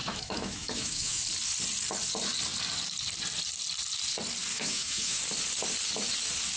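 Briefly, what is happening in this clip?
Pork belly sizzling as it fries in its own rendered fat in a wok, with a spatula stirring and scraping. The sizzle comes in several stretches that step louder and softer.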